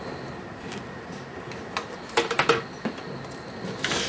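Steady background noise with a few light knocks and clicks of handling on a workbench as a plastic bottle rig is set in place. There is a short louder pitched sound about halfway through.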